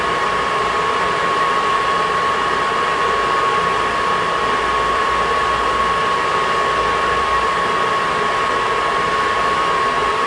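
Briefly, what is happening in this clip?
Cooling fan of a 1064 nm DPSS laser and its driver running: a steady whir with a constant thin, high whine, unchanged while the drive current is turned up.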